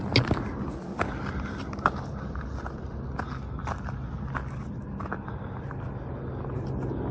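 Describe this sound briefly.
Footsteps and scuffing on a steep grassy, rocky mountain trail.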